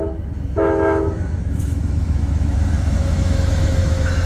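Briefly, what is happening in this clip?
Locomotive air horn blowing several notes at once, in an irregular run of blasts.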